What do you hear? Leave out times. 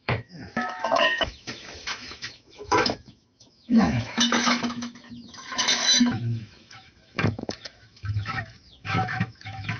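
Metal pots, dishes and utensils being handled, with scattered clinks and knocks.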